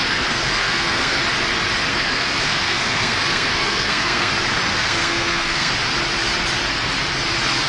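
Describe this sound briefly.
Puffed-snack production line machinery running in a factory: a steady, loud whirring hiss from the extruder, oven and conveyors, with a faint hum that comes and goes.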